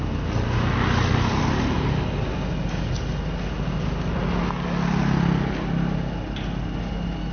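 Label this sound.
truck engine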